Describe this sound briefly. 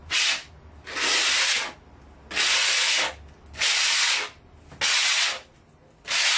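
Sandpaper being rubbed by hand over dried filler on an old plaster wall. There are about eight separate strokes.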